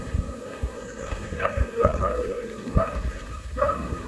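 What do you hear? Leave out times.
An animal calling.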